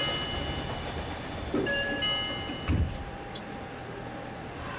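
Subway train running through a tunnel, heard from inside the car: a steady rumble, with high steady tones sounding twice and a couple of low thumps about two and three seconds in.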